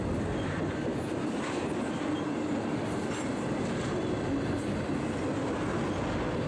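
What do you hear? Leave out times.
An intermodal freight train's cars rolling past close by: a steady, loud rumble of wheels on rail with repeated clicks over the rail joints and some metallic wheel squeal.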